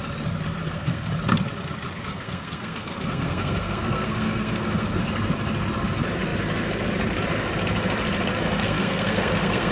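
A Marlin 9.9 PRO two-stroke outboard motor running as the inflatable boat moves off. There is a short knock about one and a half seconds in, and the engine gets louder about three and a half seconds in.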